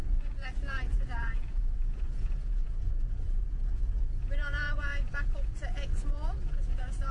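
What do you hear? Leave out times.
Steady low road and engine rumble inside a moving motorhome's cab. An intermittent voice comes and goes over it.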